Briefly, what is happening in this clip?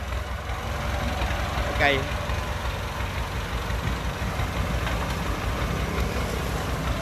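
Massey Ferguson 185 tractor's four-cylinder diesel engine running steadily as it pulls a trailer loaded with rice sacks through a tight turn.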